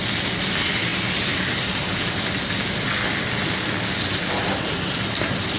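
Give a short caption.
Chicken legs sizzling steadily as they fry skin-side in their rendered fat and oil in a stainless steel skillet, with a few light clicks of metal tongs against the pan as the pieces are flipped.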